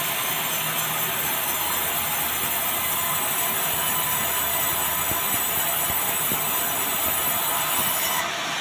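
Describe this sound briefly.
Band sawmill running steadily while sawing dry bengkirai (yellow balau) hardwood.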